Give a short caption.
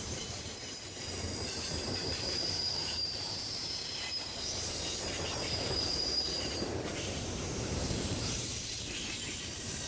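Double-stack intermodal container cars rolling past, with high-pitched wheel flange squeal and rail clatter.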